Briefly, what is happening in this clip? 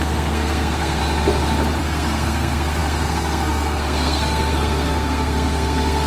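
LiuGong crawler excavator's diesel engine running steadily.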